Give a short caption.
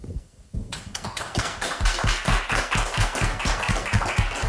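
An audience applauding. After a few scattered claps.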